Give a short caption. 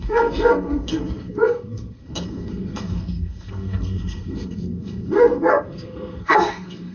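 A dog barking in short bursts, several times.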